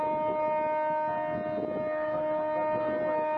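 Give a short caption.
Ship's horns sounding two long steady blasts.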